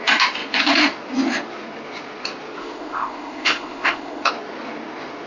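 Metal parts clicking and knocking as a dial indicator in an ER20 collet is handled and fitted up into a mini mill's collet nut. A cluster of loud sharp clicks comes about half a second to a second in, then scattered lighter ticks.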